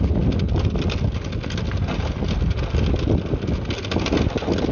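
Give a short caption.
A vehicle's engine running as it drives along a rough dirt track, with frequent knocks and jolts from the bumpy surface.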